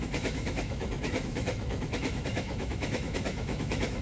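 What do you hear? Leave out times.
Freight train of empty flat wagons rolling past, the wheels clattering and rattling steadily over the rail joints.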